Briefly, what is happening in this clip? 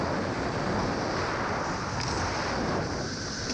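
Electric go-kart driven hard around an indoor track: a loud, steady rumble of motor, tyres and wind.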